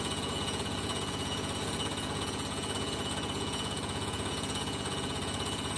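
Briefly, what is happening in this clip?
A machine running steadily and loudly with a fast, even rattling pulse that does not change.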